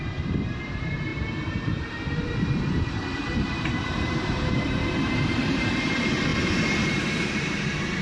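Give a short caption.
Siemens Vectron MS electric locomotive pulling away and passing close by, its traction equipment giving a whine of several tones that climbs steadily as it gathers speed over the rumble of the train.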